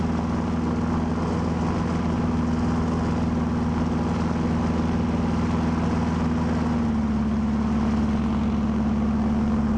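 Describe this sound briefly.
Gyrocopter engine running steadily at low power while the aircraft taxis on a grass strip.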